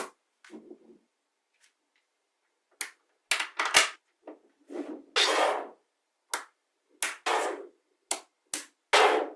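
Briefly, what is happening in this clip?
Small neodymium magnetic balls clicking and clattering as slabs of them are snapped together and set down.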